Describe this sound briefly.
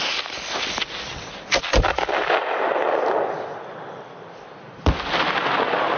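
A 4-inch aerial display shell fired from a mortar tube.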